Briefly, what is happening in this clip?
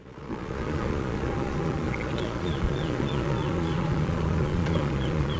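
Outdoor rice-field ambience.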